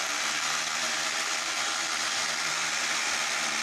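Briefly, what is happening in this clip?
Electric drill boring into a concrete floor: a steady, loud motor whine with bit grinding through concrete, drilling holes for the screws of the saddle clamps that hold electrical PVC conduit down.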